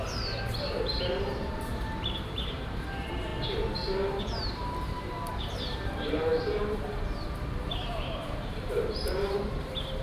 朝陽森林公園, Taoyuan Dist., Taoyuan City - in the Park
in the Park, traffic sound, birds sound, Many elderly people are doing aerobics
Taoyuan City, Taoyuan District, 民生路422巷30號, 27 July 2017